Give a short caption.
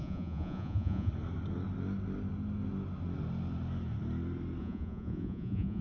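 ATV (quad bike) engines revving as the quads drive through water and mud, the pitch rising and falling with the throttle. The sound is loud and close.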